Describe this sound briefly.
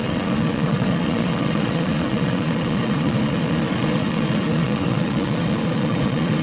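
Metal lathe running steadily, with its cutting tool turning down the outside of a bushing held on an expanding arbor.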